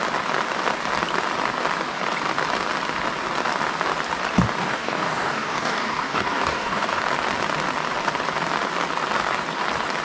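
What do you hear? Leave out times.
Steady rain falling on pond water, a dense, even hiss.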